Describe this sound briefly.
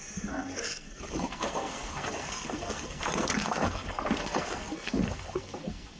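Water splashing and knocking as a hooked bass is fought up to the side of a fishing kayak.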